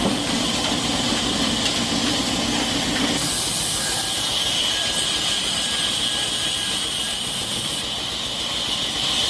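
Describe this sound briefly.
Large vertical bandsaw running and ripping lengthwise through a log: a steady, loud machine noise with a strong hiss, its tone shifting a few times as the cut goes on.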